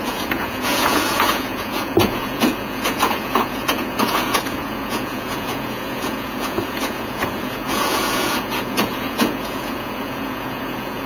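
Papers being handled at a desk: rustling and a scatter of light clicks and knocks, the sharpest about two seconds in, with a second stretch of rustling about eight seconds in, over a steady low hum.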